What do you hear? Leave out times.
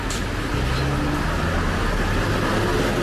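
Street traffic.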